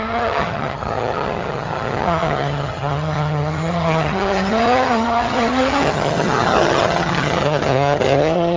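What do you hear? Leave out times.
Toyota Yaris hybrid WRC rally cars, with turbocharged 1.6-litre four-cylinder engines, accelerating hard past in several separate passes. The engine note climbs in pitch and drops back on each gear change, loudest as each car goes by.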